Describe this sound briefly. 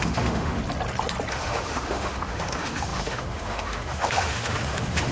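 Shallow stream running steadily over stones, with small splashes and clicks as fish are worked out of a net in the water.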